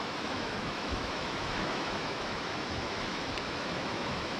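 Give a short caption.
River running high and fast, a steady, even rush of whitewater.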